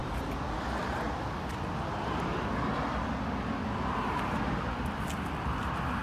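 Steady outdoor background noise with no clear pitch, rising a little in the middle, and a few faint clicks.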